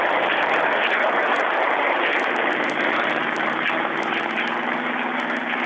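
Steady engine drone mixed with a broad hiss, holding at an even level throughout.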